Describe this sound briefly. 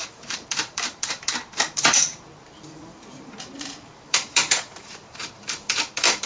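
Small screwdriver clicking and scraping against screws and the plastic chassis of an opened ASUS K555L laptop base.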